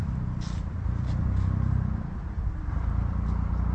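Steady low drone of an engine running, with no change in pitch.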